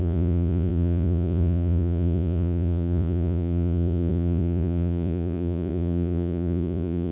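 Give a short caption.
Log truck's diesel engine running steadily on the move.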